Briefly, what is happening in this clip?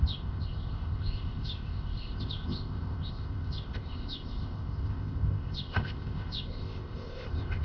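Scattered light clicks and knocks of metal as a new rear shock absorber is worked up into its upper mount on a Nissan Pathfinder.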